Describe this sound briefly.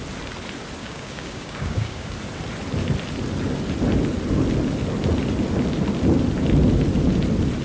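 Steady rain falling on a corrugated metal roof and pouring off its edge.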